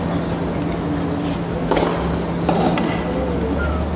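A tennis ball struck by a racket: one sharp pop about two seconds in, the loudest sound here, with a fainter knock shortly after, over the steady hum and low murmur of a stadium.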